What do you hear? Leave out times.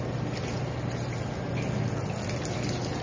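Water streaming and trickling out from under the lid of an overflowing sewage ejector basin.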